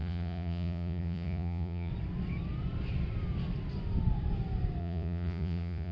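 A wailing siren, one tone sliding slowly down and up in pitch, each sweep taking about one and a half to three seconds, over a heavy low rumble.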